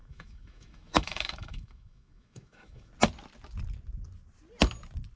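A mattock chopping into a dry tree branch on stony ground: three hard, sharp blows about one and a half to two seconds apart, each with a crack of wood.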